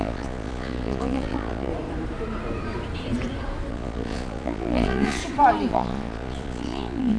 Αβέρωφ, Μέτσοβο, Ελλάδα - Morning in the church
Record by : Alexandros Hadjitimotheou
Αποκεντρωμένη Διοίκηση Ηπείρου - Δυτικής Μακεδονίας, Ελλάς, 3 August, 12:58